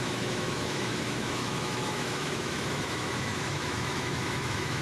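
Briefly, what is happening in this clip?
Rice mill running steadily as it processes sun-dried paddy into milled rice: a continuous loud mechanical din with a faint steady whine and no breaks.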